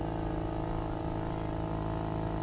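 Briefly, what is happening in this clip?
Motorcycle engine and exhaust running at a steady pitch while riding.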